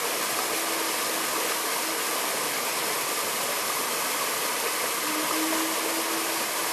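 Shallow stream rushing over rocks in a small rapid, a steady hiss of white water. A faint held note sounds twice behind it, once in the first half and again in the second half.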